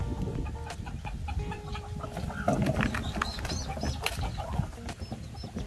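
Farmyard poultry, chickens and ducks, clucking and calling in short scattered notes, with a louder flurry about two seconds in.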